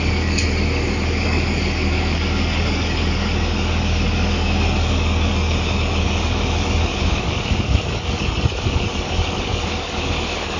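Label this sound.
diesel engine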